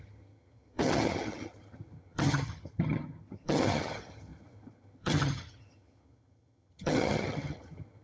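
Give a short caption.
Consumer aerial fireworks going off shot after shot.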